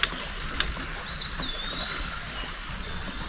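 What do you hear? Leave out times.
A steady, high-pitched insect drone over the low rumble of a bicycle rolling along a dirt trail.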